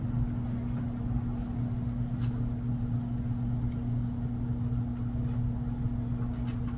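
A steady low hum at an even pitch, with a couple of faint clicks about two and a half and six and a half seconds in.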